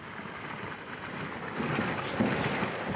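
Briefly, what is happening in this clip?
Small pickup truck crawling downhill over a leaf-littered, muddy trail: a low, uneven engine rumble under a steady crackle and crunch from the tyres.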